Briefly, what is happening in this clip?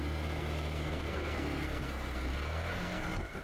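Hero XPulse 200's single-cylinder engine running under load as the motorcycle crosses a rocky stream.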